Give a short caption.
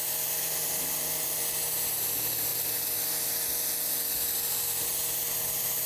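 Pressure washer running steadily, a constant motor-and-pump whine under the hiss of its high-pressure jet blasting across wet concrete.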